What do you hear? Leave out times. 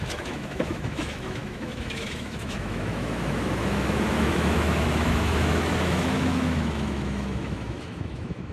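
Heil automated side-loader garbage truck with a CNG engine running while the hydraulic arm lifts and dumps curbside carts, with repeated clanks and knocks of the carts and arm.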